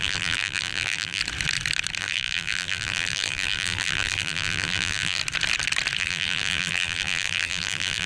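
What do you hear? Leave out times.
Rain and wind striking a camera carried on a moving motorcycle: a dense, steady crackle with a low rumble underneath.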